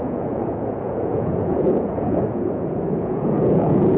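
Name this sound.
jet engine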